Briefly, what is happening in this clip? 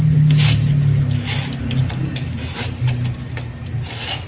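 Cardboard packaging being torn and peeled apart by hand, with packing tape ripping and many short crackles and snaps.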